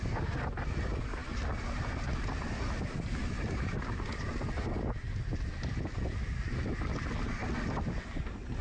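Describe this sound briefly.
Mountain bike descending a rough dirt trail: wind buffeting the camera microphone over a steady rumble, with many short knocks and rattles as the bike bounces over roots and bumps.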